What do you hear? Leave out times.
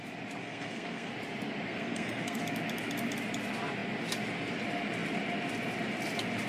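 Automatic car wash heard from inside the car: spinning cloth-strip brushes and water spray rushing against the body and windows in a steady wash of noise, over a faint steady hum from the wash machinery.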